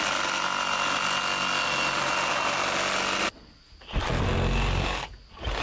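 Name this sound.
chicken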